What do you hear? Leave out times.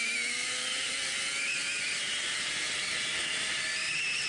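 Onboard sound of a Birel kart's Aixro 50 rotary engine at racing speed, its pitch rising and falling over and over as the driver accelerates out of corners and lifts for the next.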